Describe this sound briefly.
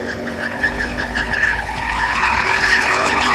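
Car spinning its tyres on pavement.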